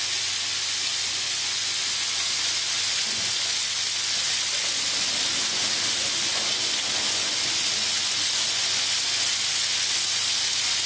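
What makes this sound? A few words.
frying steak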